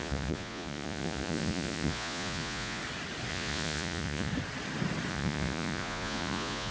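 Sea waves breaking against a stone sea wall at high tide and throwing spray over the promenade, a steady rushing wash with a surge of hiss about three and a half seconds in. Wind buffets the microphone with a low rumble.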